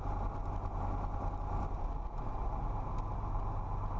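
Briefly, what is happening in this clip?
Cessna 172D's six-cylinder Continental O-300 engine and propeller running at low power while taxiing, heard inside the cabin. The engine's low note shifts a few times.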